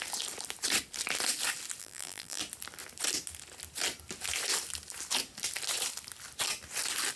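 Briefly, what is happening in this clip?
Hands squishing and poking a big mass of glossy clear-base slime, giving irregular flurries of sharp wet clicks and pops as trapped air pockets burst. There are brief quieter pauses about a third and half way through.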